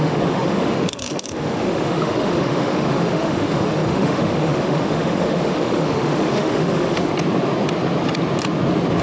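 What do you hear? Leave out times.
Steady rush of fast-flowing stream water.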